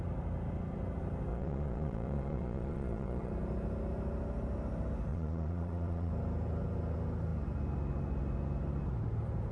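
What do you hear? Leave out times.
Toyota 2JZ straight-six engine and drivetrain heard from inside the cabin while driving, running steadily with the engine note jumping abruptly to a new pitch several times as the dual-clutch gearbox changes gear, over steady road noise.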